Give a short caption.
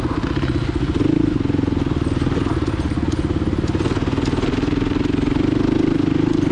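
Dual-sport dirt bike engine running under way, its pitch rising and falling with the throttle.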